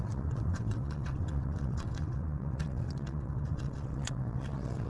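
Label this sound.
fishing reel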